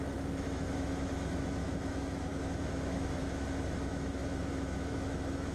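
Asso XI light aircraft's piston engine and propeller running steadily at cruise power in level flight, heard inside the cockpit as a loud, even drone with a constant hum.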